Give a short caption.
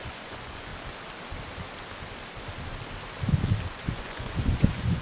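Steady rain falling on a tent tarp and gravel, an even hiss.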